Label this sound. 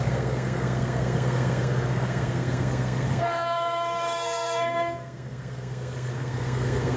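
train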